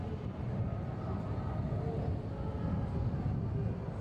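Police car driving slowly past close by: a steady rumble of engine and tyres on the street, with faint voices behind it.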